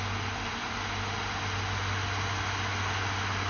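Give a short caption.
Heavy diesel engine of earthmoving machinery running with a steady low drone.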